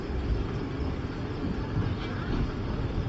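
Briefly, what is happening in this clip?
Steady low rumbling background noise outdoors, with no distinct events.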